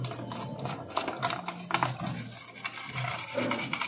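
Plastic back housing of a flood-damaged Honda Civic EG instrument cluster being scrubbed clean of mud by hand, with irregular scraping and rubbing strokes.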